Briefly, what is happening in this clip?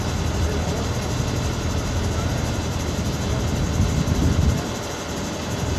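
Heavy truck engine idling steadily as a low hum, with indistinct voices alongside.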